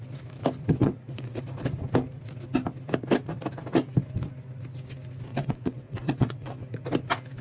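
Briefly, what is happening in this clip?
Knife cutting a bone-in dry-aged ribeye on a cutting board.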